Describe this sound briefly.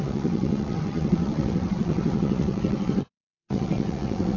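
An engine running steadily with a low, even rumble.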